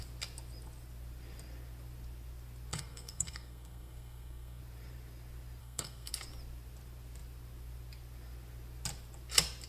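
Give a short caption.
Portable spot welder with handheld probes firing weld pulses through nickel strip onto 18650 cells, set a little past half power.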